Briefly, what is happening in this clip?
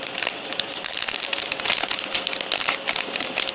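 Plastic snack wrapper and the cellophane sleeve of a trading card crinkling and crackling in quick, irregular handling noises as the card is pulled out of a chocolate wafer pack.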